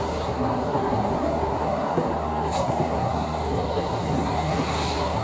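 Indian Railways WP-class steam locomotive running past with its train of coaches: a steady rumble with irregular clatter from the wheels on the track, and one sharp click about two and a half seconds in.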